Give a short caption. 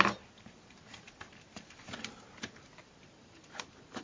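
Clicks and light knocks of a circuit board and plastic case parts being handled while a Casio VL-1 is taken apart.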